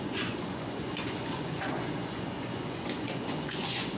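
Small handling noises: a few scattered light clicks and brief rustles, with the longest rustle near the end.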